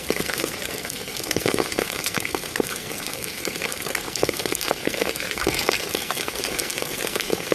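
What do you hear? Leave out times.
Steady rain, many separate drops tapping sharply on a surface close by.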